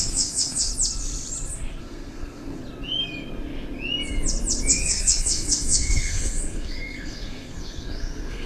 Cruz das Almas, BA, Brasil - Parque Sumaúma
Captacao de audio feita no parque sumaúma, bairro nobre localizado no centro da cidade de Cruz Das Almas-Bahia, Aparelho utilizado PCM DR40